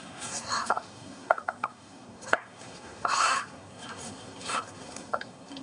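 Paper towel wiping the rim of a plate, with scattered light clicks and taps of hands and shrimp against the plate; one longer rub about three seconds in.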